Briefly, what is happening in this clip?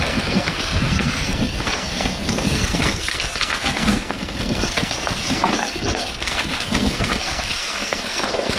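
Mountain bike riding down a rocky singletrack: wind buffeting the camera microphone and tyres rolling over dirt and stones, with knocks and rattles from the bike.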